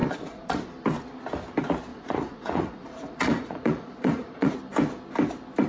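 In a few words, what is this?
potato masher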